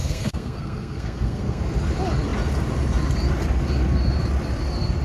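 Steady low rumbling noise of wind buffeting the microphone outdoors, with no clear crackle or bangs.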